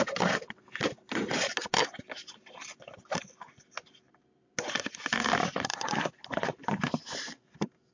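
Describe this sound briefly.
Handling noise from a camera being moved about: rapid clicks, knocks and rubbing crackles against its microphone, in three bursts with short pauses.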